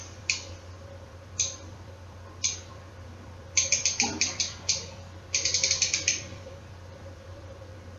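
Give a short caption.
Mastercraft 1/4-inch drive ratchet being worked by hand, its pawl clicking over the gear: single clicks and quick runs of clicks with short pauses. The clicks are fairly coarse, not a really fine tooth count, roughly a 40 to 45-tooth mechanism by the user's estimate.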